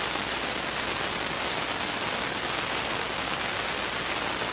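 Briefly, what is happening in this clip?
Steady, even rain-like hiss.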